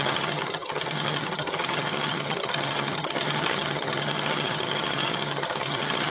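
Treadle sewing machine running steadily as it is pedalled by foot, a continuous mechanical clatter, with no needle or thread fitted.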